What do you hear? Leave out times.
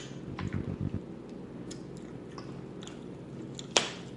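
Cooked crab leg shells cracked and snapped apart by hand, a scatter of short sharp cracks and ticks.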